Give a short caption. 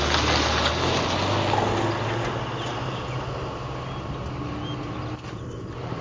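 A CPH railmotor approaching along the track with its diesel engine running.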